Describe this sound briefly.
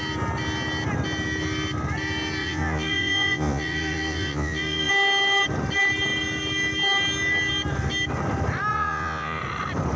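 Vehicle horns honking over and over in short and longer blasts, over a steady engine and wind rumble from motorcycles following a racing bullock cart.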